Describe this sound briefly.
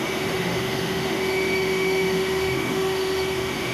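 iRobot Roomba s9 robot vacuum cleaning high-pile carpet.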